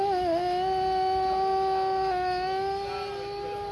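A man chanting the adhan, the Islamic call to prayer, holding one long high note with a short waver about half a second in, growing softer near the end.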